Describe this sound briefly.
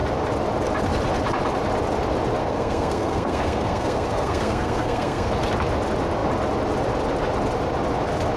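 Rail-replacement route bus driving, heard from inside the cabin: a steady drone of engine and road noise.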